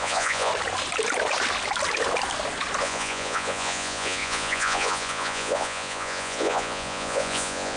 I'm working on a new sleep video and this is a mix I created in audacity of an underground lake.